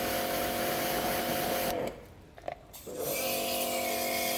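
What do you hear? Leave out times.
Portable electric pressure washer running in three spells of steady motor-pump hum with the hiss of its water jet, stopping briefly in between as the trigger is let go.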